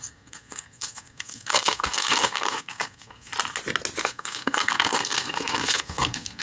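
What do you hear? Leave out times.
Paper wax-pack wrapper of a trading-card pack tearing and crinkling in the hands, in several rustling bursts.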